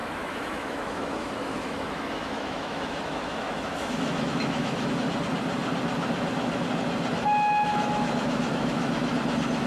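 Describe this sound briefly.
ChME3 diesel shunting locomotive approaching and passing at low speed, its diesel engine making a steady low drone that grows louder as it draws near.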